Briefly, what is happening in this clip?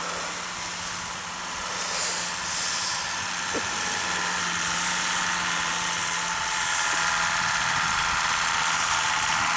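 Mercedes-Benz T1 4x4 van's engine running as it drives through snow.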